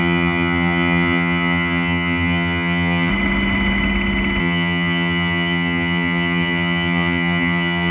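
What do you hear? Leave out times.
Aircraft engine heard on board in flight: a loud, steady drone with a constant low hum and a high whine.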